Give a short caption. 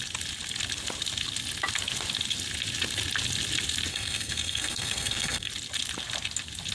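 Lamb chops, with bell peppers and garlic, sizzling and spattering steadily on a hot griddle pan, a dense crackle of tiny pops.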